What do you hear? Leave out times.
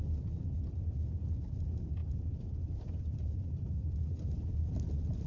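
Vehicle driving over a bumpy gravel dirt road, heard from inside the cab: a steady low rumble of the engine and tyres on gravel, with scattered small clicks and knocks from the jolting.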